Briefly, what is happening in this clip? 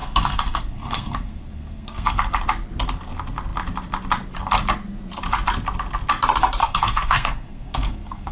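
Computer keyboard typing in irregular bursts of keystrokes with short pauses between them.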